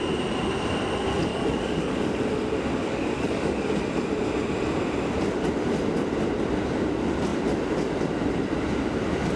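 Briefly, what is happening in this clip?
R160 subway train running past on the far track, a loud steady rumble of steel wheels on rail.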